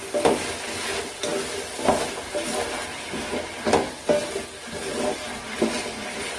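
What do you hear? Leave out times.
Vegetable batons being stirred with a spatula in a non-stick pan, mixing in freshly added curd, over a faint sizzle from the heat.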